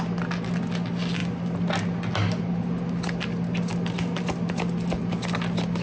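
Tarot cards being handled and shuffled by hand: a run of light irregular clicks and flicks, with one sharper snap about two seconds in, over a steady low hum.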